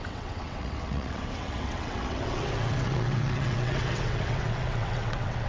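A motor engine running with a steady low hum, growing louder about halfway through.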